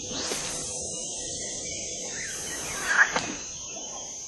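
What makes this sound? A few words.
birds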